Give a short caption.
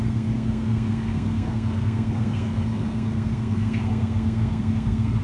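A steady low mechanical hum, unchanging throughout.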